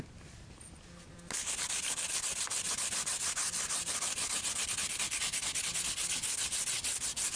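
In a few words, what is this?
pastel on paper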